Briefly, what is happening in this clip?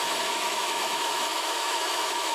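Elchim 3900 Healthy Ionic Titanium hairdryer switched on, starting suddenly and running at a steady full blow: a rush of air with a steady motor whine.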